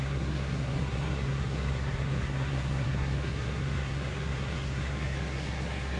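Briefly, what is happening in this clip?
A Beechcraft 18's twin radial piston engines and propellers in cruise flight, heard from inside the cockpit: a loud, steady, multi-toned engine drone that wavers slightly now and then.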